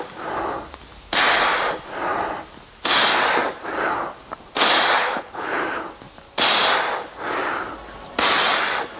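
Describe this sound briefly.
A man's hard, rhythmic breathing through the mouth while doing dumbbell bent-over rows.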